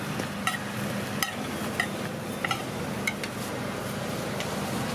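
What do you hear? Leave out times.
Hotteok frying in oil on a flat griddle, sizzling steadily.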